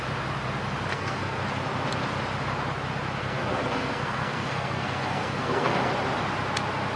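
Steady low engine drone of the kind heard from diesel vessels and traffic across open water, with a constant hum under it. A faint sharp click about six seconds in.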